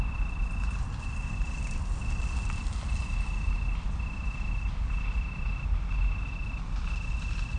Stadtgarten, Köln - evening ambience, crickets, train
Köln Stadtgarten, place revisited a year later, attracted by the gentle sound of the crickets, further: a rain, bicycles, pedestrians, traffic
(Sony PCM D50, Primo EM172)